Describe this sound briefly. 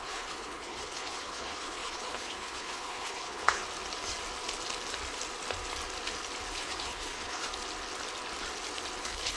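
Chicken pot pie filling sizzling and bubbling in an enameled cast-iron Dutch oven as flour is stirred into it with a wooden spatula, with small scraping clicks from the stirring.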